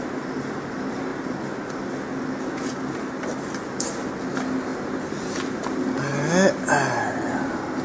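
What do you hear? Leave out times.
Wire mesh welding machine running: a steady mechanical hum with a faint tone, broken by scattered light clicks as the welded mesh feeds out onto its roll.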